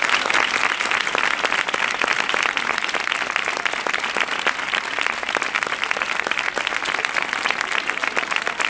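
Crowd applauding: many hands clapping in a dense, steady stream that eases a little toward the end.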